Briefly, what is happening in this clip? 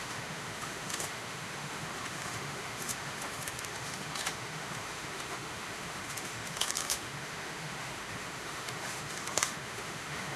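Shallow creek running steadily over rocks, with a few brief sharp splashes and knocks as two dogs wade and tussle in the water.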